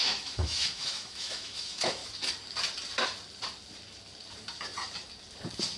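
Kitchen handling noise: a few sharp clicks and knocks and a low thump under half a second in, as a block of butter in its plastic wrapper is picked up and handled at the counter.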